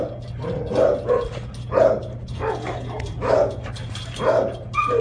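Dogs barking in rough play through a fence: short barks about once a second, with a brief higher-pitched yelp a little past four and a half seconds in.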